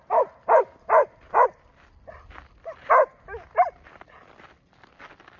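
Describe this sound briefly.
Dog barking.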